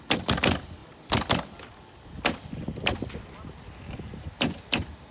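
Pneumatic nail guns firing nails into roof battens: sharp shots at an uneven pace, often two in quick succession, about ten in all.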